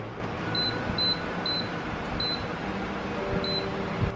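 Dowell induction cooker's touch panel beeping five short times, unevenly spaced, as the heat is turned down to a simmer, over a steady hiss, with a soft thud about four seconds in.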